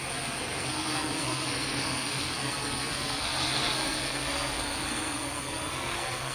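Sukhoi Su-30 fighter's twin AL-31F turbofan engines at approach power as it flies low over the runway to land: a steady jet roar with a low rumble, growing a little louder a second or so in.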